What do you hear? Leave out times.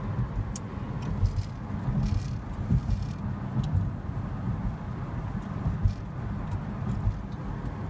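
Car cabin noise while driving: a steady low rumble of road and engine.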